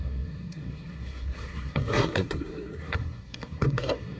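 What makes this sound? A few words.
cooking utensils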